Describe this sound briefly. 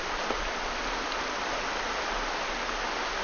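Steady rushing of river water flowing past an inflatable boat.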